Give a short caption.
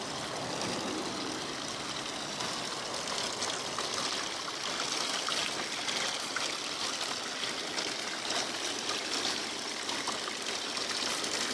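Fountain water jets splashing into a stone basin: a steady hiss of falling water.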